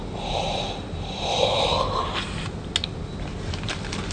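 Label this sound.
sigh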